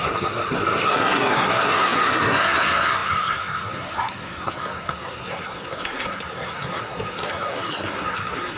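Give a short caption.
Footsteps over wet mud and storm debris, a run of small clicks and knocks.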